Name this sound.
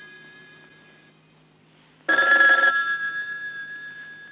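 telephone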